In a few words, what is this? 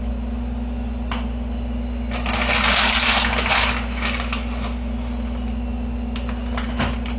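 food handling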